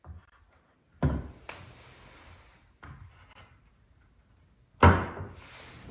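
Loose cut wooden strips knocking and clacking against one another and the wooden floor as they are pushed and shuffled into place by hand: several separate knocks, the loudest about four and a half seconds in.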